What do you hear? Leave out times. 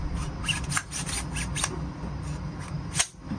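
An AR-15 rifle being handled and fitted together by hand.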